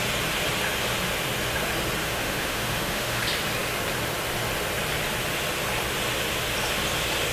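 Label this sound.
noise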